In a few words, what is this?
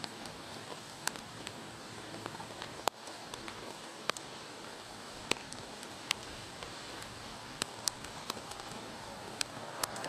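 rain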